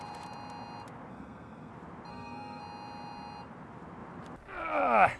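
A phone alert tone sounds twice, each a steady multi-tone beep lasting about a second and a half. About four seconds in, a loud groan falls steeply in pitch.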